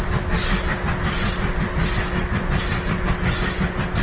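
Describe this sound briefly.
LMS Ivatt Class 2 2-6-0 steam locomotive working a train.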